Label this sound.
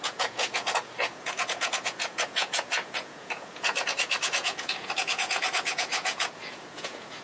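clicking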